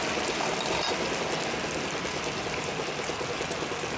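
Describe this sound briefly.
Pork frying with a steady sizzle in a cast-iron skillet.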